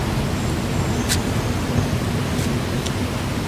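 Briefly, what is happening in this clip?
Steady outdoor background rumble with a few short, high chirps and ticks scattered through it.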